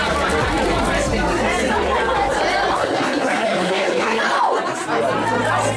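Overlapping chatter of several voices talking at once.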